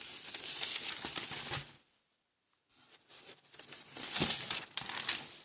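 Paper brochure pages being turned and handled, rustling and crinkling in two bouts, the second starting about two and a half seconds in.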